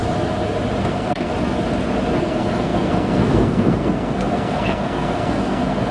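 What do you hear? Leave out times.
Kachoris deep-frying in a large iron kadai of hot oil: a steady bubbling hiss over a constant low rumble.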